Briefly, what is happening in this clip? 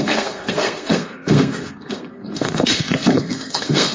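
Irregular rustling, scraping and bumping of a handheld phone's microphone rubbing against a cotton shirt while being handled, with a few sharper knocks.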